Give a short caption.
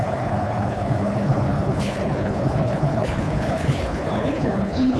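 Airport shuttle people-mover train running at steady speed in a tunnel, heard from inside the car: a constant whine over a rolling rumble, with a few light clicks along the way.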